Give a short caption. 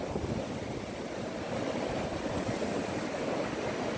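Sea surf breaking and washing over rocks along the shore: a steady, continuous rush of water that swells and churns.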